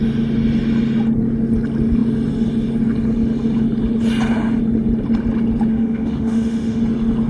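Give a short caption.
Steady low hum of a boat motor running at a constant pitch. A few brief hissy noises sound over it.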